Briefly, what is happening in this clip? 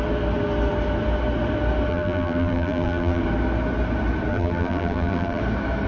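Running sound inside a JR E233-1000 series electric train car: a steady rumble of wheels on track under the whine of its Mitsubishi IGBT-VVVF inverter motors.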